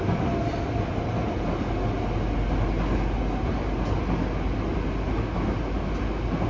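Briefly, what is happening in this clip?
Yokohama Municipal Subway 3000S-series train running, heard from inside the car in a tunnel: a steady loud rumble of wheels on rail, with a faint whine from the Mitsubishi IGBT-VVVF traction inverter that comes and goes and occasional light clicks.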